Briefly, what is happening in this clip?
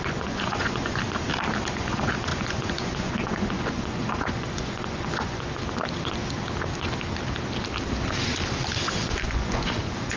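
Kitten suckling milk from a nursing bottle: a long run of small, irregular clicking suckling sounds.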